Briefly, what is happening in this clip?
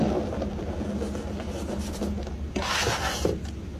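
Hands crushing and rubbing soft, powdery dyed baking soda in a glass dish: quiet scratchy crumbling and sifting, with several louder crunches and a few sharp crackles along the way.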